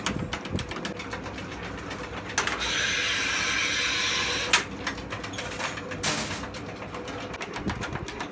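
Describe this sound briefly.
Chain-driven drawing machine pulling brass strip.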